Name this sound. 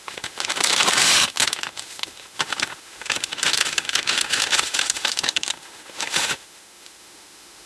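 rustling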